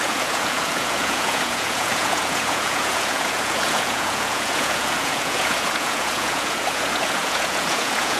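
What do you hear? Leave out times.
Shallow stream rushing over rocks in small cascades: a steady wash of flowing water.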